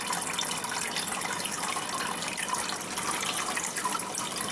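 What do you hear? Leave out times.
Pet water fountain running: a steady trickle of flowing water with many small drips and splashes.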